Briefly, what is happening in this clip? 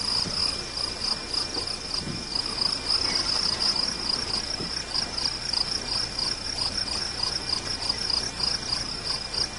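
A high-pitched insect chorus trilling steadily with a fast pulse, typical of crickets.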